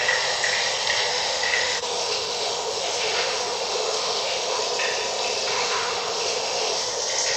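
A steady rushing hiss like running water, with faint high tones flickering in and out over it.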